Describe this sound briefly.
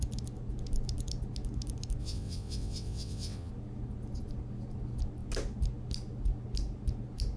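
A loose Akko Starfish linear keyboard switch pressed repeatedly by hand.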